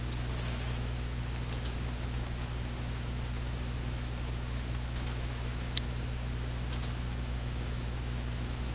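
Computer mouse button clicks, mostly in quick pairs, about five times over the stretch, above a faint steady low electrical hum.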